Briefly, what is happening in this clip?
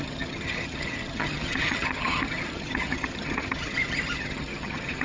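Water lapping against a boat's hull, with scattered small ticks and clicks.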